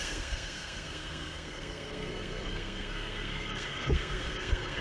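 Small boat's outboard motor running steadily under way, with the hiss of water along the hull and a sharp knock about four seconds in.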